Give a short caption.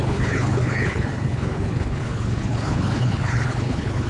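Crows cawing repeatedly in short calls over a steady low engine hum.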